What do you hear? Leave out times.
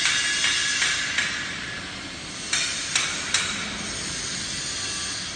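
Factory machinery noise: a steady high-pitched whine over a constant hum.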